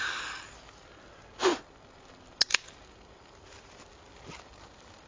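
Beer can being opened: a sharp hiss of escaping gas under half a second in, fading over about a second. A short sharp sound follows about one and a half seconds in, then two quick clicks a second later.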